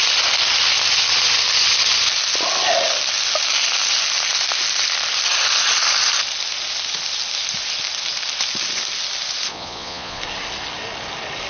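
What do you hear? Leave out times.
Fillet steak searing in butter in a cast-iron skillet.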